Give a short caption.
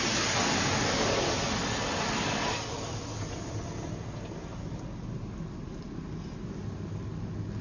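High-pressure water jets of a Ryko Monarch II touch-free rollover car wash spraying the vehicle, heard from inside the car.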